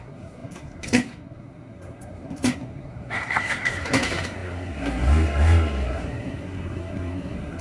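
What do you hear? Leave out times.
Rolls of pennies being taken out of cardboard coin boxes and set down, making irregular sharp knocks and clacks over a steady background.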